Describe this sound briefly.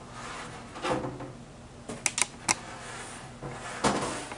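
Metal putty knife scraping and swishing through wet acrylic gesso on gatorboard in short strokes, working it into a textured finish.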